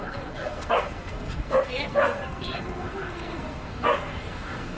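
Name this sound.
dog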